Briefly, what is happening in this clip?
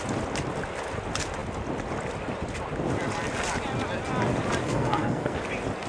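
Wind buffeting the microphone, a steady rough rumble with scattered clicks, with faint voices calling now and then.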